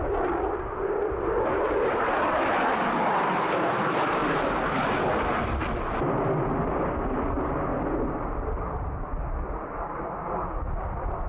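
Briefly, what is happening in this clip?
An F-16 fighter jet's engine heard from the ground during a display flight: a continuous loud rushing jet roar.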